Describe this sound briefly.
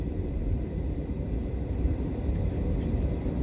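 Cabin noise of a Boeing 737-800 taxiing: its CFM56-7B engines run at taxi power over a steady low rumble.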